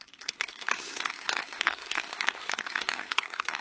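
Audience applauding: many people clapping, starting thinly about half a second in and quickly filling out into steady applause.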